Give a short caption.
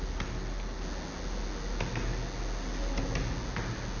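Computer keyboard keys clicking in slow, irregular single strokes as code is typed, over a steady faint background hiss.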